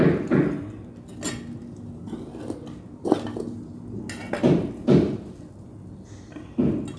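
Metal hand trowel scraping and knocking against the inside of a small ceramic plant pot in a series of irregular knocks, as it loosens a potted plant's root ball.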